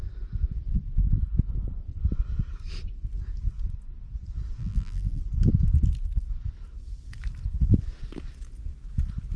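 Wind rumbling on the microphone, with irregular close knocks and crunches of slush and ice at the fishing hole as the boot and line shift.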